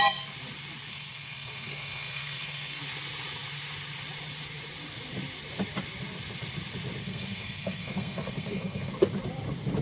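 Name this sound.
steam locomotive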